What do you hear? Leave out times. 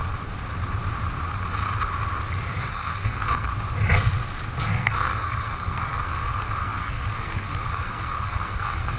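Air rushing over the microphone of a parachutist descending under a round canopy: a steady rushing noise with a low rumble and a few louder buffets.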